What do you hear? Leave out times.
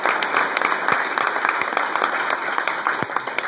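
Audience applauding.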